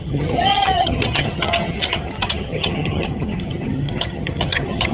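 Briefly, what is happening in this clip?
Outdoor crowd voices.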